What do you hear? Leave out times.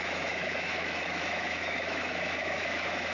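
Truck-mounted borewell drilling rig running steadily with a constant low drone, with water gushing out of the freshly drilled bore.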